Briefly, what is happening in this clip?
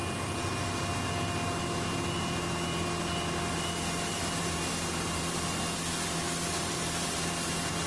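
D&S Quicksilver touchless car wash gantry running its high-pressure spray over a vehicle: a steady hiss of water spray over the hum of its pumps and motors.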